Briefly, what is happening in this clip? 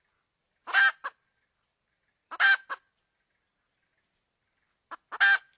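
Red junglefowl hen calling.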